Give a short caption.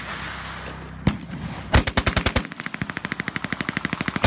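Browning 1919A4 belt-fed machine gun firing full-auto: a few short bursts.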